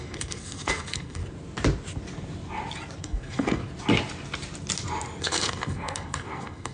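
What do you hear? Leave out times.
Trading cards being handled, with scattered light clicks as they are sorted.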